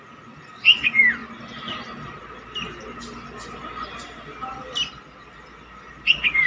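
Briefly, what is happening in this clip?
Birds chirping.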